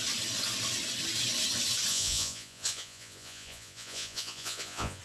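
Kitchen sounds: a steady hiss lasting about two and a half seconds that stops abruptly, then a sharp clink and light clatter of kitchenware.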